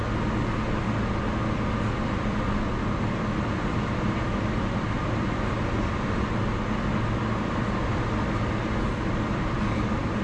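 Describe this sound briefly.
Steady cabin noise inside a Boeing 777-300ER taxiing with its GE90-115B engines at idle: an even rumble with a low hum and a higher held tone, unchanging throughout.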